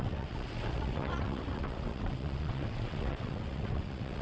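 Wind buffeting the camera microphone over rushing, spraying water as an inflatable banana boat is towed at speed over choppy sea, with scattered splashes throughout.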